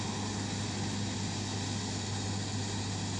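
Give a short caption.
John Deere S680i combine harvester running while harvesting wheat: a steady diesel engine drone with a deep hum, slowly growing louder as the machine comes closer.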